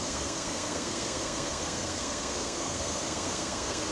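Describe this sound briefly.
Steady rushing hiss of a cruise ship's churning wake, an even wash of water noise that does not change.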